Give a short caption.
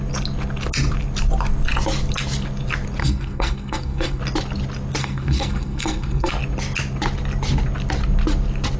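A person eating instant jjajang noodles close to a microphone.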